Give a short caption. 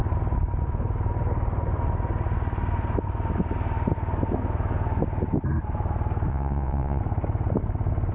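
Vehicle engine running at road speed, with a constant low road-and-wind rumble underneath.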